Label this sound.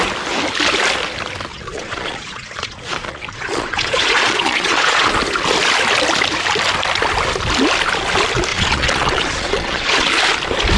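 footsteps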